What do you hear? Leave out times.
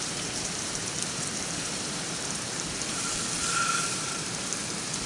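Water spray hitting a lit LED off-road light.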